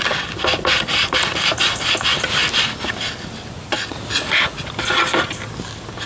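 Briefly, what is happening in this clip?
Scone dough being worked on a wooden chopping board: a fluted plastic scone cutter pressed into the dough and lifted out.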